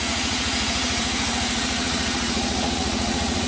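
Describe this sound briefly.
Large band saw running steadily with a constant hum, its blade sawing through teak wood.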